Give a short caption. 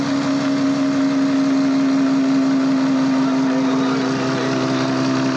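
Toyota 1HD-FTE 4.2-litre straight-six, 24-valve intercooled turbo diesel idling steadily.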